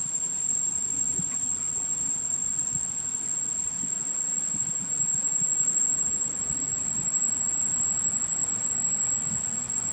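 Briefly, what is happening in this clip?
A steady, high-pitched insect drone holding one unbroken tone, with a low rumble underneath.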